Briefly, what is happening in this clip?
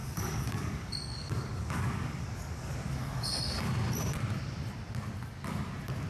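Basketball dribbled on a gym court floor with irregular hard bounces, and a few short, high sneaker squeaks as the players cut.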